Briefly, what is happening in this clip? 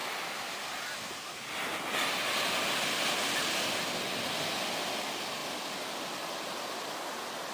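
Ocean surf breaking on a sandy beach: a steady wash of waves.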